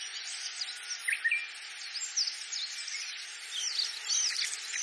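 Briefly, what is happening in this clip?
Oriental reed warblers singing in a dense, continuous chorus of many short, quick chattering notes, over a faint steady background hiss.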